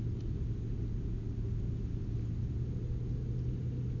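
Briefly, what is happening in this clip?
Steady low rumble with a constant low hum, unbroken throughout.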